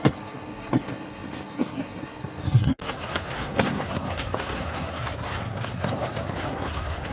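A dog digging in a muddy puddle with its front paws: rapid, irregular wet splashing and slapping of water and mud, starting about two and a half seconds in. Before that there are a few sharp knocks over a steady hiss.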